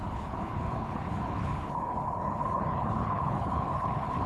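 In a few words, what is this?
wind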